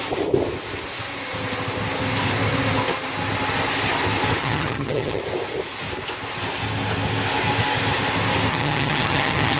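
Heavy tyre-processing machinery running steadily, a continuous rough mechanical noise over a low hum.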